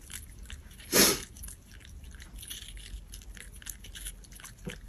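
Small white dog biting and chewing a cube of watermelon off a metal fork: soft wet crunching, smacking and clicking, with one much louder noisy burst about a second in.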